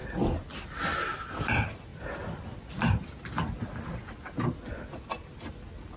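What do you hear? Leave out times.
Knife cutting into a clootie dumpling on a plate.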